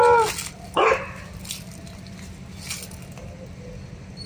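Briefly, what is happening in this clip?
Street dogs quarrelling over mating.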